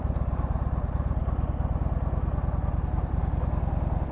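Harley-Davidson Sportster's air-cooled V-twin engine running steadily at low road speed, its exhaust pulses giving an even, rapid beat.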